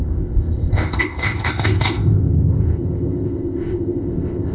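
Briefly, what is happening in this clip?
A 1995 Litex Ellington Deluxe ceiling fan running, with a steady motor hum.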